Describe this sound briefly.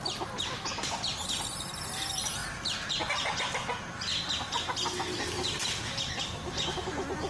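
Short pulsed animal calls, repeated a few times, with scattered clicks and rustles throughout.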